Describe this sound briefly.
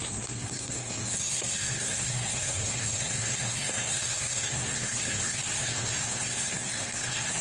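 Ground red mushrooms with chile and cumin sizzling as they are tipped into hot oil and onion in a clay cazuela.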